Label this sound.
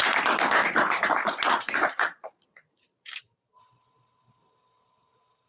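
applause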